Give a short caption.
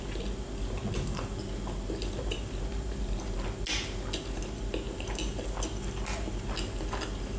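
Close-miked chewing of a mouthful of fried rice, with a metal spoon clicking now and then against a glass bowl.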